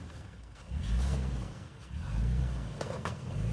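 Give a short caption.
Toyota Tacoma pickup crawling over boulders at low speed.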